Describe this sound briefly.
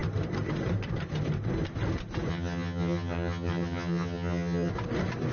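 A square concrete-pile reinforcement-cage welding machine running with a steady mechanical clatter. Dense crackling comes from the welding as the rotating head winds wire onto the rebar cage.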